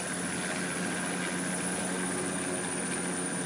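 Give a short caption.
Helicopter hovering at close range: a loud, steady rotor and turbine sound with a high whine, unchanging throughout.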